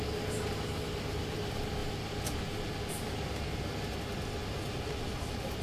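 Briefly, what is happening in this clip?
Mercedes-Benz Citaro C2 LE city bus with a Voith automatic gearbox, heard from the passenger cabin.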